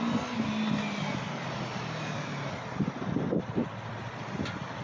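Yamaha R3's 321 cc parallel-twin engine on its stock exhaust, ridden slowly by: a quiet, low engine note that sinks slightly in pitch over the first couple of seconds. A few dull thumps come about three seconds in.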